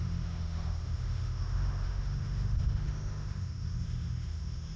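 Outdoor ambience: a steady low rumble with faint insect and bird chirps, and one brief thump about halfway through.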